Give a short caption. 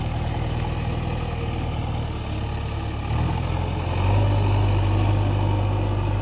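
JCB backhoe loader's diesel engine running steadily as the machine works through shallow floodwater.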